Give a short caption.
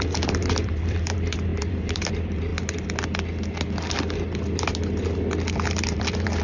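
Small plastic bag of diamond-painting resin drills crinkling as it is handled and pierced with a craft knife, with scattered small clicks and rustles throughout.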